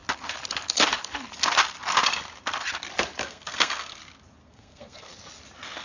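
Clear plastic wrapping crinkling and rustling as it is handled and pulled off a plastic toy bathtub, in a run of irregular crackles with sharp snaps. It dies down about four seconds in.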